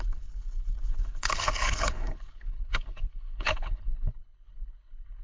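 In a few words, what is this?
brush rustling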